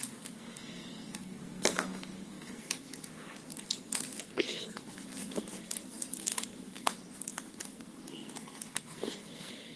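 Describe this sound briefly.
Corrugated cardboard pieces being handled and pressed together by hand: quiet rustling and scraping with scattered small clicks and taps.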